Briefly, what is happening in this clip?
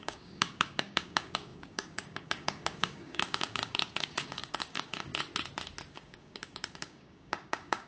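Fingertips tapping on the back panel of a POCO X5 Pro smartphone.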